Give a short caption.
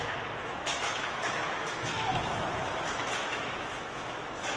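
Ice hockey play on a rink: a string of sharp knocks and thuds from sticks, puck and players striking the boards, over the steady hubbub of the arena.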